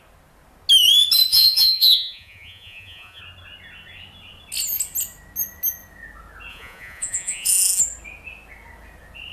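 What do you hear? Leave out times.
Orange-headed thrush (anis merah) singing in loud bursts of rapid, varied whistled and chattering phrases, with softer warbling between them.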